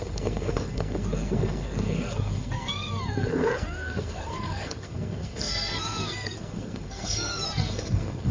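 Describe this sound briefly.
British Shorthair kitten mewing: a handful of short, high-pitched mews that rise and fall.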